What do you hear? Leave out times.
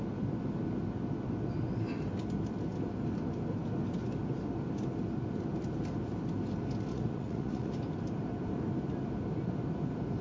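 Cabin noise inside an E2 series Shinkansen as it pulls out of the station and rolls along the platforms: a steady rumble with a few faint steady hum tones and a couple of faint clicks.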